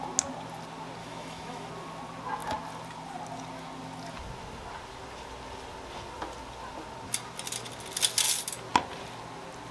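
Kitchen handling sounds as mackerel are prepared on a wooden cutting board and in steel trays: small clicks and knocks over a steady background hum, with a brief clatter and scraping about seven and a half to eight and a half seconds in, the loudest part.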